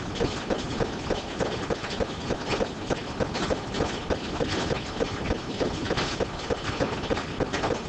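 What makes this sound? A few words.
ticking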